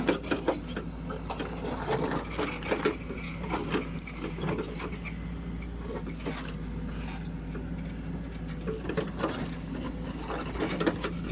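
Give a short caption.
Caterpillar 434E backhoe loader's diesel engine running steadily while its backhoe bucket scrapes through soil and loose paving stones, with irregular clattering and knocking of stone blocks against the steel bucket and each other.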